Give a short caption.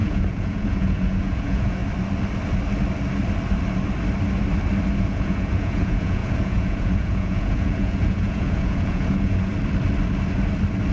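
Honda motorcycle engine running at a steady highway cruise, with wind and road noise; the engine note holds one pitch.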